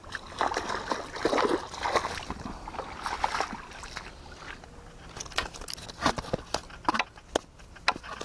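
Splashing and sloshing of a hooked fish being pulled in through the shallows on a handline, then a string of sharp slaps and taps as the fish is handled and flaps on the wet mud.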